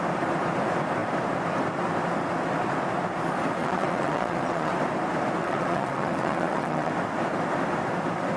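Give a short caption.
Steady cabin noise of a jet airliner in flight, the engines and rushing air heard from inside the passenger cabin as an even, unchanging noise.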